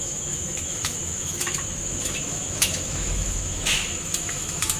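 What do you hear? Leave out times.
Turmeric leaves handled and folded on a steel plate.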